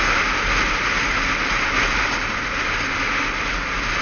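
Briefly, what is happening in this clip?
Honda CBF500 parallel-twin motorcycle riding at road speed, its engine mixed with steady wind and road noise as heard from a helmet-mounted camera.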